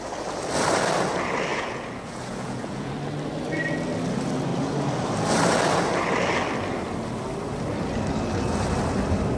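Two long swells of rushing, wave-like noise, one about a second in and one around five and a half seconds in, over a low steady drone.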